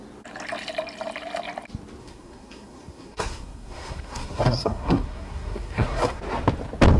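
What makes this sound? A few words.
coffee maker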